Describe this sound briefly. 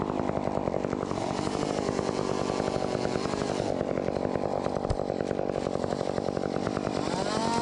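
Gas chainsaw running, revved up and let back down several times.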